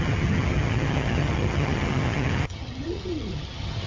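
Wind buffeting the microphone over the rushing water of a cruise ship's churning wake, a fluctuating rumbling noise. About two and a half seconds in, it cuts off abruptly to a much quieter hiss.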